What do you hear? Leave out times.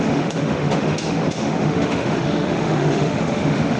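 A metal spatula stirring and scraping through bubbling stew in an iron wok, clinking against the metal now and then. Under it runs the steady rush of gas burners on high flame.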